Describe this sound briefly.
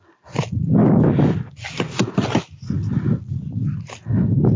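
A shovel scraping and scooping wet adobe mud (soil mixed with water) in a wheelbarrow, and mud dropped into a wooden brick mold, in irregular bursts.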